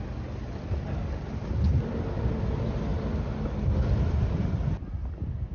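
Road traffic on a busy city street, a steady noise of passing vehicles with uneven low rumbling surges, with wind buffeting the phone's microphone.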